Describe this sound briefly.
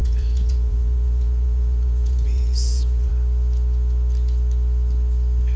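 Steady electrical mains hum from the recording chain, with a low drone and a stack of overtones throughout. Scattered computer-keyboard keystrokes and clicks sit over it.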